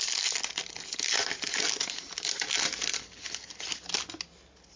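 Foil wrapper of a trading card pack crinkling and tearing as it is ripped open by hand: a rapid run of crinkles that thins out after about three seconds.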